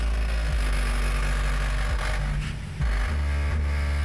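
Subwoofer playing deep bass tones that jump to a new pitch every second or so, with a buzzing rattle over them that sounds like a farting exhaust.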